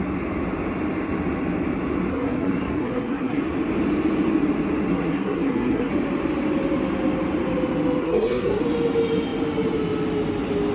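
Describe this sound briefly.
Madrid Metro Line 6 train pulling into an underground station: a rumble of wheels on the rails that grows gradually louder.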